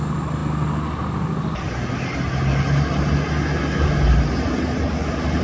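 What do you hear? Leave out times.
Engine of an off-road 4x4 running steadily.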